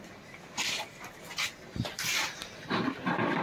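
Russell's viper hissing inside a plastic jar: short breathy hisses that come closer together and grow louder over the last second.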